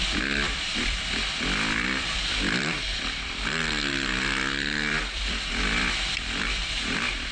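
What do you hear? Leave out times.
Dirt bike engine revving up and down over and over as it is ridden hard through sand.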